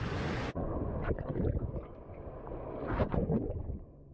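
Small lake waves washing over feet in shallow water, with wind buffeting the microphone. About 0.5 s in it cuts off abruptly to a duller sloshing and splashing of waves lapping at the camera held just above the water, with a few louder splashes, easing off near the end.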